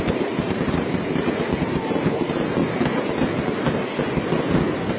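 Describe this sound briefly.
Fireworks going off at close range: a loud, unbroken barrage of rapid bangs and crackling.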